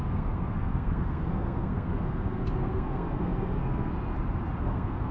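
Steady low rumble of downtown city noise, mostly distant traffic, with a faint tick about two and a half seconds in.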